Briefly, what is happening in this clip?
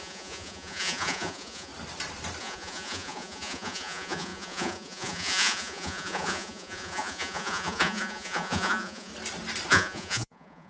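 A small pet scratching and pawing at a closed door, rattling the door and its knob in many irregular knocks and scrapes.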